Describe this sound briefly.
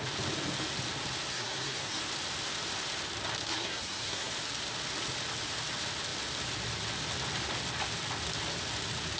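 Heavy rain pelting a small car's roof and windshield, heard from inside the cabin, over a steady low rumble of the car driving on a wet road.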